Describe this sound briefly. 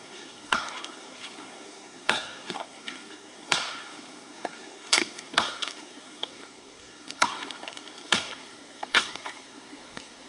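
Hatchet chopping a branch on a log.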